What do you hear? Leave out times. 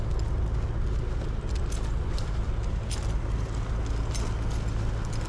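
Steady low outdoor rumble with scattered footstep clicks on grass and pavement.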